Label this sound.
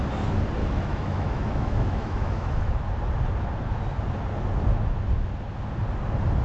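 vehicle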